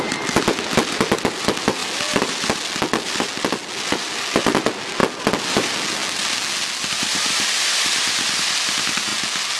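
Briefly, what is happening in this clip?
Fireworks going off.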